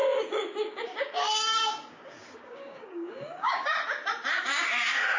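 Hearty, high-pitched laughing in two bouts of about two seconds each, with a short quieter stretch between them.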